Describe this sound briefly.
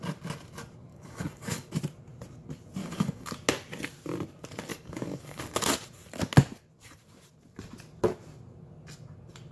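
Cardboard shipping box being cut open: a pointed tool scraping and slitting along the packing tape, tape tearing and cardboard rustling, with irregular sharp clicks and knocks.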